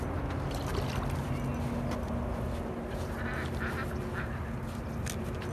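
Ducks quacking a few short times about three to four seconds in, over a steady low rumble of wind on the microphone, with one sharp click near the end.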